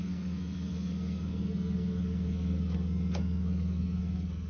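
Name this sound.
car engine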